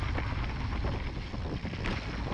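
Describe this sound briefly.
Wind buffeting an action camera's microphone as a mountain bike rides fast down a dirt trail, an uneven rumble with tyre noise, and the bike knocking and rattling over bumps now and then.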